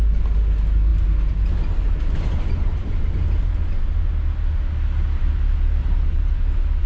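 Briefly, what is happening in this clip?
Double-decker bus heard from the upper deck.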